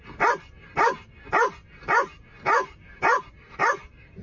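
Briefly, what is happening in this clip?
Police K-9 dog barking: a few scattered barks.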